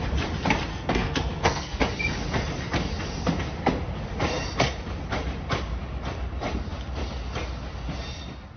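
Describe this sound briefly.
Passenger train cars of the North Shore Scenic Railroad, including a green Northern Pacific Vista-Dome coach, rolling past with a steady rumble and a run of wheel clicks over the rail joints.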